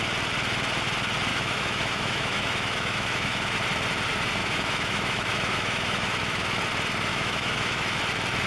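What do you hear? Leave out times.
Loud, steady cabin noise of a HeliJet passenger helicopter in cruise: turbine whine and rotor drone together, with a thin high tone held steady throughout.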